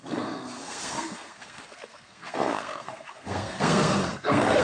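Male lion snarling aggressively in three rough bursts, the last and loudest starting about three and a half seconds in.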